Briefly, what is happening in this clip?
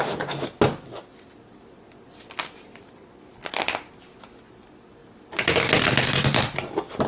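A tarot deck being riffle-shuffled on a table.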